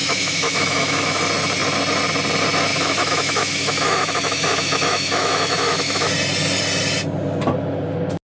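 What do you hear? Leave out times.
Powder-coating gun spraying black powder paint.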